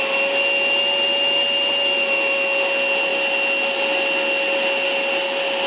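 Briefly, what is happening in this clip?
90mm electric ducted fan (HET 9305-700 fan unit driven by a Turnigy XK4074 1400KV brushless motor on 8S) running at full bench-test load with a loud, steady whine.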